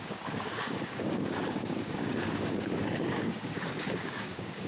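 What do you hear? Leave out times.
Shallow pond water sloshing and splashing in uneven surges as two people wade quickly through it, with wind noise on the microphone.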